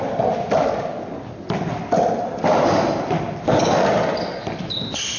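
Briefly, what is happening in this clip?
Racquetball thudding against the floor and walls of an enclosed court: a series of sharp, irregular hits, each ringing on in the hall, with short high squeaks of court shoes on the floor.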